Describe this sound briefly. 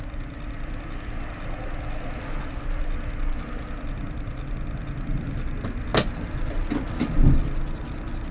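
Tram standing still at a stop, its on-board equipment giving a steady low hum.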